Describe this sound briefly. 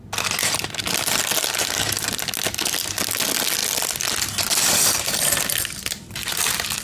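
Clear plastic bag of LEGO pieces being crinkled and torn open by hand.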